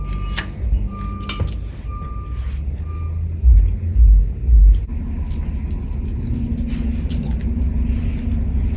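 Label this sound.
bracelets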